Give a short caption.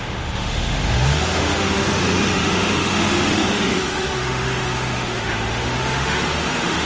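Heavy diesel engine of a dump truck or bulldozer at work, revving up and dropping back over and over.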